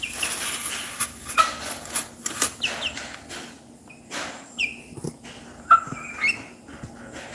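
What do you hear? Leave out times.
Young H'mông black chicken giving several short, high peeps.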